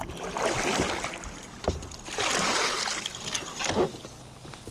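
Water sloshing and splashing against a plastic sit-on-top kayak's hull in swelling washes, with a few sharp knocks of hull and tackle being handled while a fish is played on the rod.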